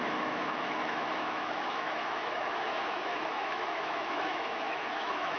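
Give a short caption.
Fast-flowing mountain river rushing over rocks and rapids: a steady, even roar of water.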